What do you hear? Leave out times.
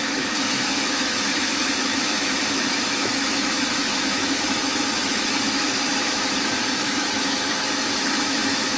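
Small milling machine running steadily with an even whirring hiss, its spindle turning while the tool is clear of the work.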